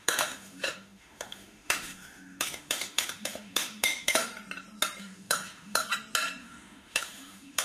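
Metal spoon scraping whipped cream out of a tilted bowl into a bowl of cheesecake mixture, knocking and clinking against the bowl's side and rim in a string of sharp clicks, roughly two a second.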